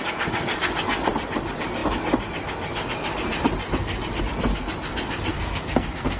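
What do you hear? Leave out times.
Narrow-gauge steam train carriage running along the line: wheels rattling on the rails, with a fast, even rhythm of beats that carries on steadily.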